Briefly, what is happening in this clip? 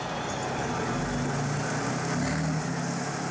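Race-modified Ford tractor engine running at low revs under light load as the tractor is driven up loading ramps into a trailer.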